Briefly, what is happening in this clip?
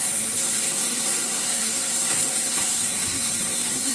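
10 HP cattle feed and wheat grinder machine running, grinding wheat fed from its hopper: a loud, steady grinding noise over the machine's hum.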